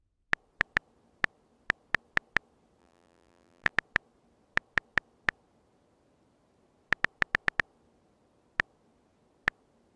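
Key-press clicks from a phone's on-screen keyboard as a message is typed. There are about two dozen identical short ticks, coming in quick runs of two to six with brief pauses between.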